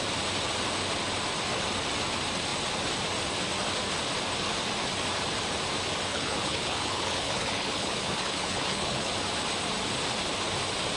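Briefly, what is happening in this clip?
Cessna 208B Grand Caravan's single turboprop engine and propeller heard from inside the cockpit on final approach: a loud, steady drone mixed with air rush, with a thin high whine over it.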